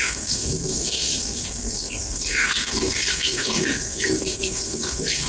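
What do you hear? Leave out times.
Water running from a sink faucet as soapy hands are rinsed under the stream: a steady hiss of the flow with irregular splashing as the hands rub and move through the water.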